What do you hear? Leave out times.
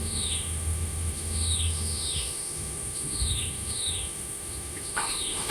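A bird calling over and over: short high chirps that fall in pitch, often two at a time.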